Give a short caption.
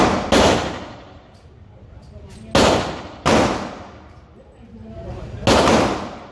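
Handgun shots fired one at a time at a paper target, about a dozen in all.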